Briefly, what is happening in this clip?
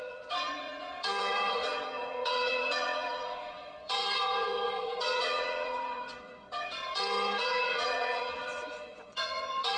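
Church bells rung full-circle by hand (a distesa) on ropes, from a post-war ring in G cast by Giacomo III Crespi of Crema.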